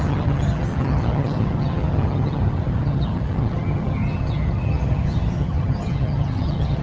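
Outdoor ambience: small birds chirping repeatedly over a steady low rumble of background noise.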